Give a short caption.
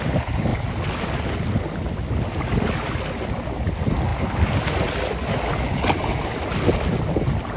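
Wind buffeting the microphone in uneven gusts over the wash of waves on open sea water.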